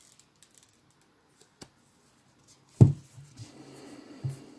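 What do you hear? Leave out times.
Hands handling a rugged smartphone and picking at the protective film on its screen: faint rubbing and small clicks.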